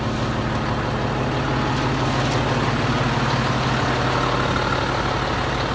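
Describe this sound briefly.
Scania T113 concrete mixer truck's diesel engine idling steadily, with a few clanks and knocks.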